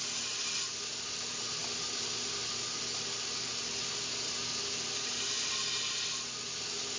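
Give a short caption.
Electric grinding wheel and shop dust collector running steadily, with the grinding wheel trimming the fiberglass on a longbow's take-down tenon. The motor hum and grinding hiss hold even throughout, shifting a little as the work is pressed to the wheel.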